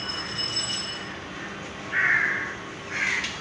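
A crow cawing twice: a harsh call about one and a half seconds in, then a shorter one a second later.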